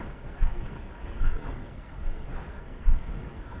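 Braque du Bourbonnais puppy giving faint, short whimpers and yips while hunting through grass, over irregular low thumps from the moving microphone.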